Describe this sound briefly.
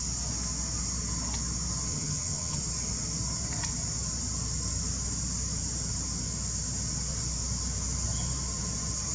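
Steady high-pitched buzz of an insect chorus, with a low steady rumble underneath and a few faint clicks.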